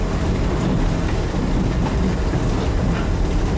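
Steady low rumble of room noise in a lecture hall, with no speech.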